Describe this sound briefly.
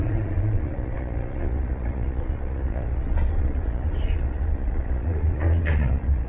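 Freight train rolling past close by: wagon wheels rumbling steadily on the rails.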